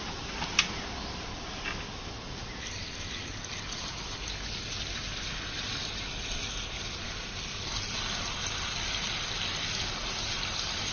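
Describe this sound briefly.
Water from a garden hose pouring onto herbs packed in a large steel pot, a faint steady splashing.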